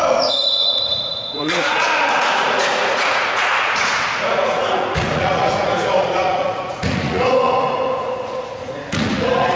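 Indoor basketball game in a large, echoing gym: a referee's whistle sounds briefly near the start as play stops for a foul, then players' voices and shouts carry on with a basketball bouncing and thudding on the wooden floor.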